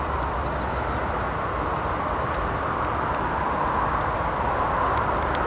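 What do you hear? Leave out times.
Outdoor wind ambience.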